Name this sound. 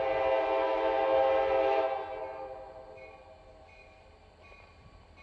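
train horn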